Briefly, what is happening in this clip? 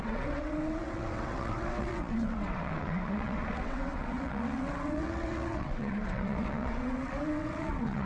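Drift car's engine heard from inside the cabin, revving up and down over and over as it slides through corners in tandem behind another car, with tyre squeal.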